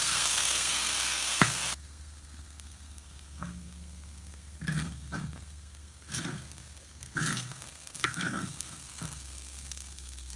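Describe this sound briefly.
Pickled sour pork in a rice-meal coating frying in oil in a large iron wok, sizzling loudly, with a metal spatula scraping and knocking against the wok as it is stirred.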